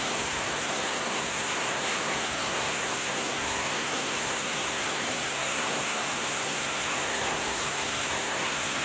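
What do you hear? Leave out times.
Steady rush of airflow over a wing-mounted camera's microphone in flight, an even roar with no distinct engine note standing out.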